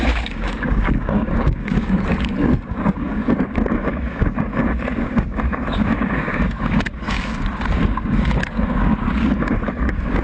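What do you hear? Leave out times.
Seawater rushing and splashing around a surfboard, with wind buffeting the microphone, as a surfer paddles and rides a wave.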